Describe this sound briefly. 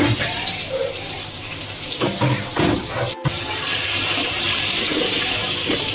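Oil sizzling steadily in a pan as coconut fries in it.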